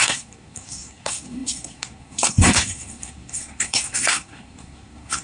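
Handling noise of a hand brushing over the recording phone and the paper poster: scattered rustles and clicks, with one louder thump about two and a half seconds in, settling down near the end.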